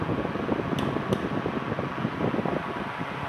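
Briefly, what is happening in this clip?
Electric pedestal fan running, its blades blowing a steady rush of air that buffets the microphone.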